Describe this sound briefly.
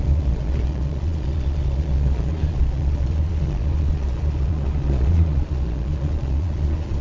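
Mitsubishi Shogun 4x4 driving on a wet, flooded road, heard from inside the cabin: a steady low engine and tyre rumble.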